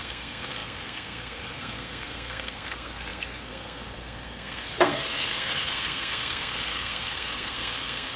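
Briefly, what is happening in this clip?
Marinated blacktip shark steaks sizzling on a hot gas grill grate.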